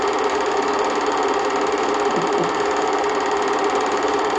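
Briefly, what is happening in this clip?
8mm home-movie film projector running steadily, a constant mechanical whir.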